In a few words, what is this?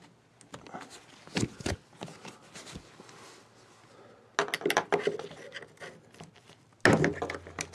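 screwdriver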